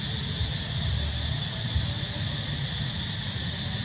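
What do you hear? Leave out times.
Steady chorus of insects, with a low rumble underneath.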